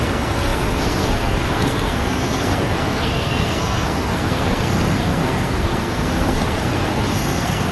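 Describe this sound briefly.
Outdoor ambience at a pond: a steady low rumble of wind on the microphone.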